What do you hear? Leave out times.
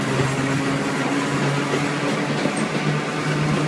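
Glasgow single-deck electric tram running along its track, a steady low hum over an even rumble and rush from the wheels and running gear.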